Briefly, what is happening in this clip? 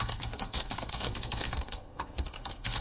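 Computer keyboard typing sound, a rapid run of key clicks that paces the on-screen text as it appears.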